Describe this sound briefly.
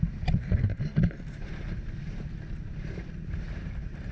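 Small riveted aluminium boat under way through choppy water: a steady rush of water and wind, with the hull knocking and slapping irregularly against the waves.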